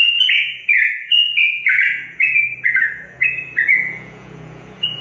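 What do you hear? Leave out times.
Yellow-vented bulbul (trucukan) singing.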